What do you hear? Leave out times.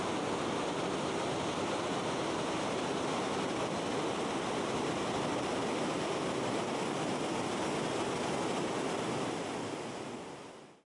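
Waterfall pouring into a pool.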